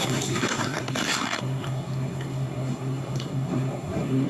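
Styrofoam takeout clamshell being pressed shut: squeaky, scratchy foam rubbing with a sharp click of the lid latching, over about the first second and a half. After that it goes quieter, leaving a steady low hum and a few faint clicks.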